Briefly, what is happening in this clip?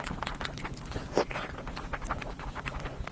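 Close-miked eating sounds: wet chewing and lip smacking, a dense run of irregular sticky clicks as fried rice and curried egg are handled and eaten by hand.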